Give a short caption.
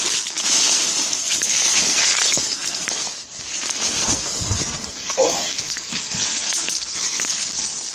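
Pushing through dense undergrowth.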